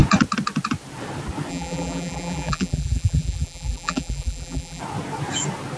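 Computer keyboard keystrokes over a near-silent line: a quick run of four or five sharp clicks just after the start, then a few faint scattered clicks.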